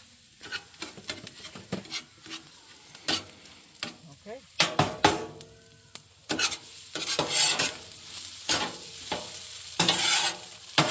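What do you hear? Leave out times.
A utensil scraping and stirring chorizo, potatoes and eggs frying in a pan, with a steady sizzle.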